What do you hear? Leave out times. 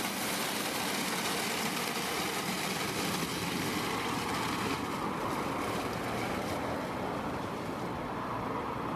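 Ceccato Aries WD rollover car wash running its brush pass: rotating side and top brushes scrubbing a car while water sprays, a steady loud rush of water and slapping brush bristles over the machine's motor hum.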